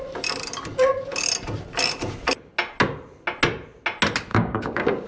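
Hand ratchet wrench clicking in quick runs as a bolt is loosened, with sharp metal clanks in between.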